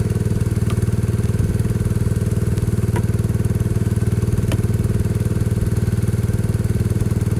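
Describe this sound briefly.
1975 Case 224 garden tractor's engine running steadily at a constant speed, driving the hydraulic pump of a homemade log splitter. A few faint sharp clicks sound over it.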